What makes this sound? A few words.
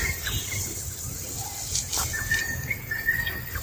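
outdoor ambience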